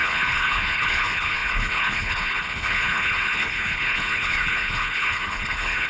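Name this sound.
scooter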